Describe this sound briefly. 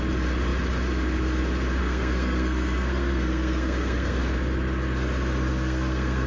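Engine of an old Bobcat M970 skid-steer loader running steadily as it drives through snow, heard loud and close from inside its cab: a deep hum with a pulsing higher note.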